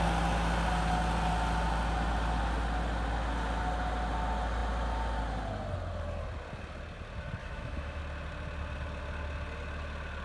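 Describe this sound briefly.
Massey Ferguson 385 tractor's four-cylinder diesel engine running steadily while pulling a planter through the soil.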